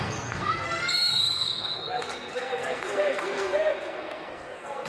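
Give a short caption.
A basketball bouncing on a hardwood gym floor, with knocks scattered through, under the voices of players, coaches and spectators in a large, echoing gym.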